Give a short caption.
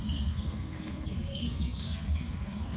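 Insects drone steadily at a high pitch.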